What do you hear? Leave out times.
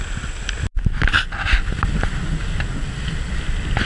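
Wooden dog sled's runners sliding over snow with a steady scraping hiss. Three sharp knocks, spread through, are the sled jolting over bumps.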